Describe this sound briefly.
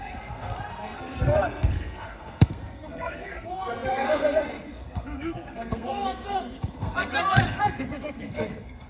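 Players calling out to each other during five-a-side football, with occasional sharp thuds of the ball being kicked.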